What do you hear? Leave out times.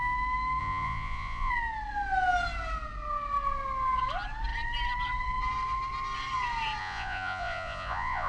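Emergency vehicle siren sounding loudly.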